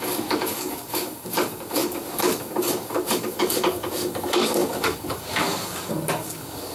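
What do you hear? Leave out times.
Irregular plastic clicks, knocks and rattles as a car headlight assembly is handled and fitted into the front end by hand.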